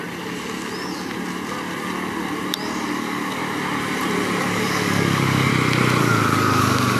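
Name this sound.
vehicle engine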